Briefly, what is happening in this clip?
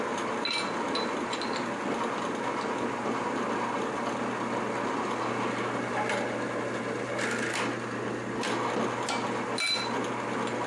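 Drill press with a tapping head running steadily while holes are tapped, with irregular sharp metallic clicks and clinks from the tapping head and the work being moved in the small drill-press vise.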